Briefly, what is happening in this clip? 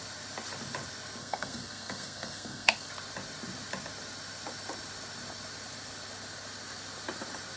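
Wooden spatula stirring potatoes and tomatoes in water in an aluminium pot, knocking and scraping against the pot at irregular intervals.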